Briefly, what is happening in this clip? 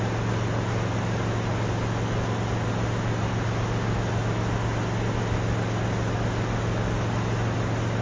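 Motorboat running steadily at cruising speed: a constant low engine drone over the rush of water and air.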